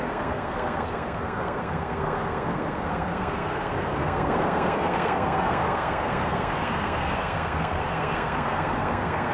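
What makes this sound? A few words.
ambient noise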